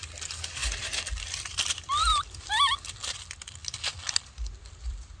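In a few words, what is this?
baby monkey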